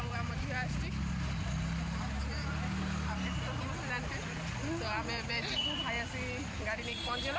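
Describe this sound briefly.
A woman talking over the low rumble of vehicles at a roadside.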